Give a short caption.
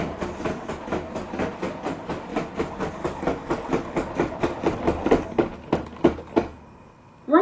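Weilan BabyAlpha robot dog walking: its leg servos whir, with a quick, regular ticking of steps.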